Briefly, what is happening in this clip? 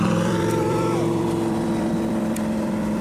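Lamborghini Gallardo's V10 engine idling with several quick throttle blips.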